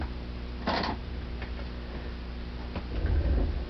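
Electric fan running with a steady low hum, with a few faint ticks and a short rustle about a second in.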